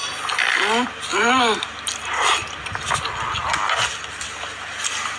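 Someone eating spaghetti, chewing and slurping with indistinct mouth-full murmurs. About a second in there are two short whines that rise and fall in pitch.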